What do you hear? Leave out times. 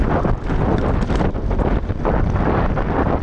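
Wind buffeting the microphone on a fast mountain-bike descent, with mountain-bike tyres crunching over loose gravel and stones and frequent short clicks and knocks as the bike rattles over the rough track.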